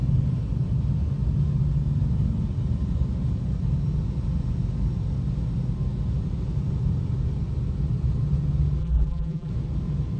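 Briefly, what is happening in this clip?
Steady low rumble inside a car's cabin as it passes through an automatic car wash, the wash machinery and cloth strips working over the wet windscreen.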